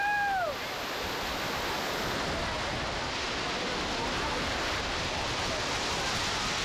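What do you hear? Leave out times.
Waterfall roaring: a loud, steady rush of falling water.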